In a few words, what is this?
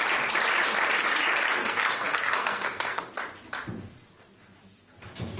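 applause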